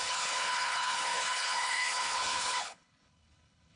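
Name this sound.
power tool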